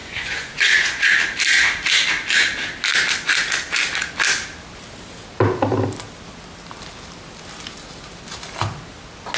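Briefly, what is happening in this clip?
Seasoning raw meat: a few light scattered ticks.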